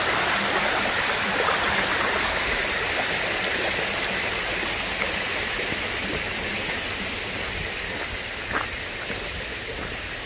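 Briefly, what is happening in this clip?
Shallow creek water rushing over rock ledges.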